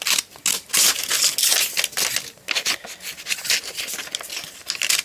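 A sheet of lined notebook paper being handled and folded, crinkling and rustling in short, irregular bursts with a few sharper snaps, the loudest a little past one and a half seconds in.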